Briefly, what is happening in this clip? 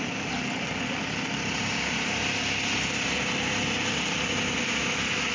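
A steady rushing hiss.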